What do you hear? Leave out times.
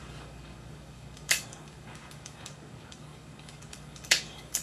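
Small pet nail clippers cutting a dog's toenails: a few sharp, separate snips.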